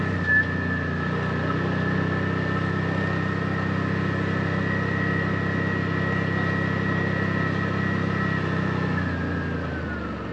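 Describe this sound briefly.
Side-by-side UTV engine running steadily at trail speed.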